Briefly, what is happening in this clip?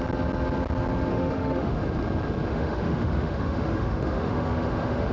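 2021 Aprilia SX125's single-cylinder four-stroke engine running under way.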